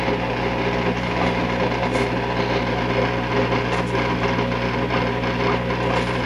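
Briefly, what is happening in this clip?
A steady low mechanical hum at an even level, with no change in pitch or loudness.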